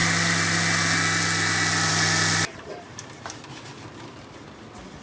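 Panasonic Super Mixer Grinder (MX-AC300S) motor running steadily, with a low hum and a high whine, as it blends mango and milk into a shake. It is switched off and cuts out suddenly a little under two and a half seconds in, leaving only a few faint clicks.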